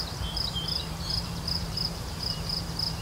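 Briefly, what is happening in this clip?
Crickets chirping in a steady, fast pulse.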